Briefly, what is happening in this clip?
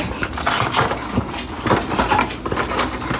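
Scattered light clicks and rustles of handling.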